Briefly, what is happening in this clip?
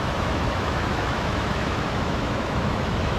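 Rushing water of a mountain stream.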